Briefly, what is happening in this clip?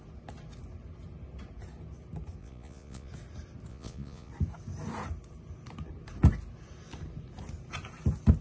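An OtterBox Defender XT phone case being pressed and worked into place around an iPhone by hand: irregular small clicks, scrapes and rubbing of the case parts.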